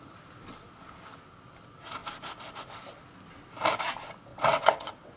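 Kitchen knife slicing through a red onion onto a wooden cutting board: a few soft cuts about one and a half seconds in, then several louder cuts near the end.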